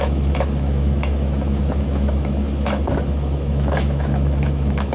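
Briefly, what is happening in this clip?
Scattered light clicks and taps of small things being handled by hand.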